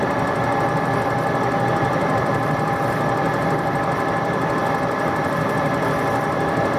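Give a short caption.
Metal lathe running steadily at speed while a small twist drill fed from the tailstock bores a tap hole into a part held in the chuck.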